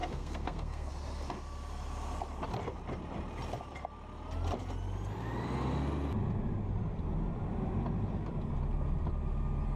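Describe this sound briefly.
Automated side-load garbage truck.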